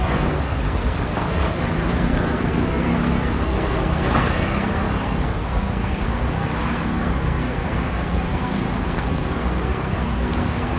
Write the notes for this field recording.
Fishing port side, Windy, Zoom H6 + Rode NT4